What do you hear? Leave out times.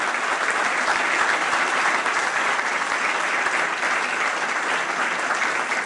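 Audience applauding, starting at once, holding steady.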